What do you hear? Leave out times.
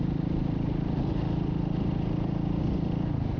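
Motorcycle engine running at a steady cruising speed under constant wind rush, the engine note shifting slightly a couple of times.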